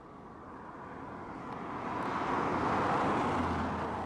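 A road vehicle passing close by: its tyre and engine noise swells to a peak about three seconds in, then begins to fade.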